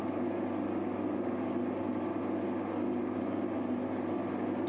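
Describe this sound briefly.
Mini metal lathe running steadily, its motor and gearing giving a constant hum as the workpiece spins between chuck and tailstock center.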